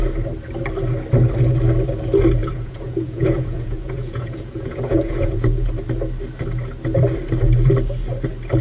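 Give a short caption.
Motorboat engine running steadily, with water splashing against the hull in choppy water and the level rising and falling.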